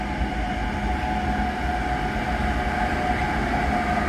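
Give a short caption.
SBB Cargo Re 482 electric locomotive and its intermodal container train rolling past, a steady rumble of wagon wheels on the rails.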